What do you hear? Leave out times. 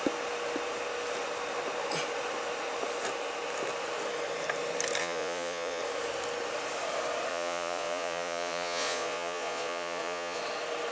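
Welding machine's cooling fan humming steadily with a constant tone.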